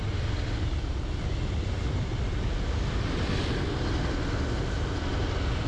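Steady wind rumble on the microphone mixed with road noise from a moving vehicle, deep and even throughout.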